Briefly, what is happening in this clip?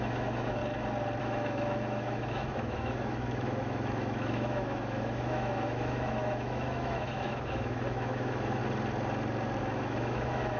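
ATV engine running steadily under way on a dirt trail, its pitch wavering slightly up and down with the throttle.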